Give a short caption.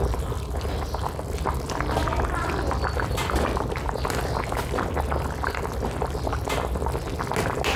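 A pot of beef and vegetable soup boiling at a steady bubble, with a ladle stirring through it and clinking against the pot now and then.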